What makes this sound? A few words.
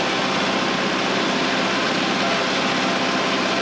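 tractor engine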